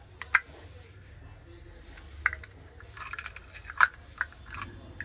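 Handling noise: about six sharp clicks and knocks at irregular intervals, the loudest about four seconds in, over a steady low hum.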